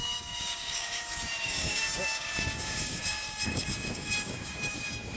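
Small electric radio-controlled helicopter with an electric ducted-fan thruster flying overhead: a steady high-pitched electric whine of several pitches that drifts slowly lower, over a low rumble.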